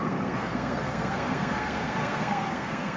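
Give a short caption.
Steady hum of a vehicle engine over city background noise.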